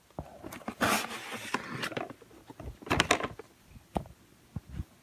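Handling sounds as a box is pulled out from under a cabinet: scattered knocks and clicks, with two louder stretches of scraping and rustling, about half a second in and again about two and a half seconds in.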